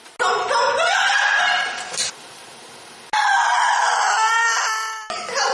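A person screaming in fright: two long, shrill screams, the second breaking off suddenly.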